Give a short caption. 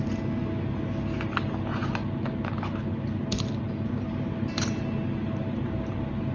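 Spice jars and a spoon clinking and tapping against a metal mesh sieve and bowl as spices are added to flour.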